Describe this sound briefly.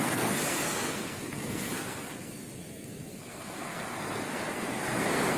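Indian Ocean surf: waves breaking in the shallows and foam washing up over the sand and back.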